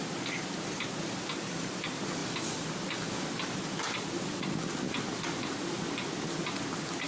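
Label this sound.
ticking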